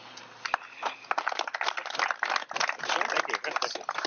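A small crowd clapping, starting about a second in and running as a dense patter of irregular claps.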